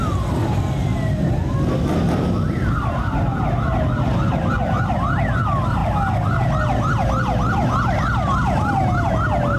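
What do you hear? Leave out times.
Police escort sirens.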